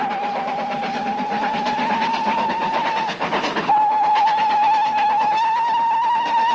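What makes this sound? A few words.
steam whistle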